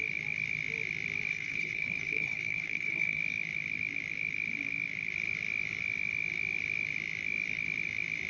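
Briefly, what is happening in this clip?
Frogs calling in a night chorus: a steady high-pitched chorus that never lets up.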